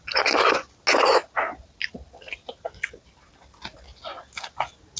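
Close-miked chewing of rice and fried egg, with two louder wet bursts about half a second in, then soft smacking and clicking mouth sounds.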